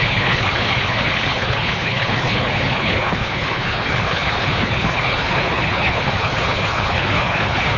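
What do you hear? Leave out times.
Grain-elevator loading machinery running steadily while grain pours through the spout into a covered hopper railcar, a constant rumble and hiss.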